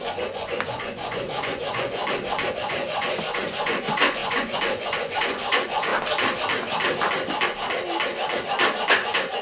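Coping saw cutting a cope into wooden quarter round trim: fast, short back-and-forth rasping strokes, a few a second, with a louder sharp stroke right at the end.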